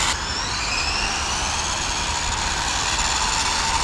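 WPL D32 RC kei truck's small electric motor and gears whining faintly and high as it drives off at its slowest speed setting, the whine drifting slightly in pitch, over a low rumble of wind on the microphone.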